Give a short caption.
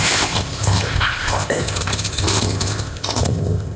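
Small metal clicks and scrapes of a cotter pin being pushed through the lower clevis pin of a tractor three-point lift link. A low rumble of phone handling noise runs under it as the camera is moved.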